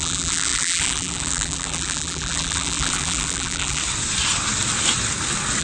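A bundle of ten Magic Stick sparklers, lit together, burning with a steady fizzing hiss that swells louder about half a second in as they catch.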